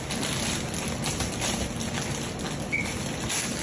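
Plastic packaging crinkling and rustling in short, scattered crackles as it is handled.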